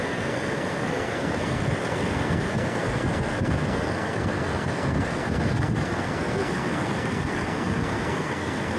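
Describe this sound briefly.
Muddy floodwater pouring over an eroded bank and ledge into a churning channel, a steady loud rushing of water.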